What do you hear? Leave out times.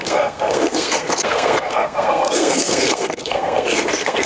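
Close-miked eating sounds: wet chewing and slurping of spicy, saucy food and noodles, a quick irregular run of mouth noises that never stops.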